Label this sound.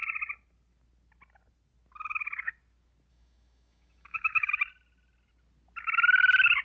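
squirrel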